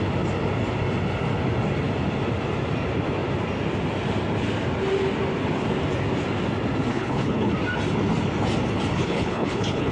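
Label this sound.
freight train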